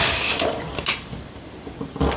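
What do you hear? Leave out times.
A large sheet of origami paper being folded and creased by hand: irregular crinkling and rustling as the edge is folded over and fingers press and slide along the crease.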